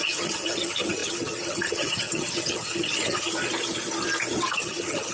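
Floured chopped steak patties shallow-frying in hot oil in a pan: a faint, steady sizzle with scattered small pops.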